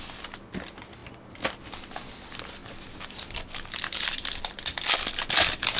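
Foil wrapper of a Panini Select football card pack crinkling in the hands and being torn open, the crackles building after a quiet start, with the sharpest rips about four and a half seconds in.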